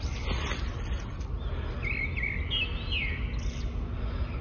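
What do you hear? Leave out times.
Woodland ambience: small birds chirping in short, repeated high calls, coming in clusters, over a steady low rumble.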